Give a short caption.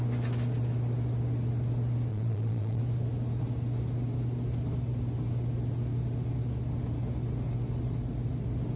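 Turboprop airliner's engine and six-bladed propeller at takeoff power, heard from inside the cabin. It is a loud, steady drone with a strong low hum through the takeoff roll and into the climb.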